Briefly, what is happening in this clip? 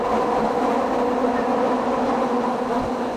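Rhaetian Railway electric train running along the track, heard from an open carriage window: a steady buzzing hum over the rumble of the wheels and wind, with a few sharp clicks.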